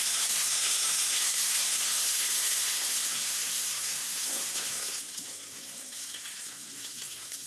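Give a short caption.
Tempering in hot groundnut oil in a small tadka pan: seeds crackle and pop with bursts of sizzling.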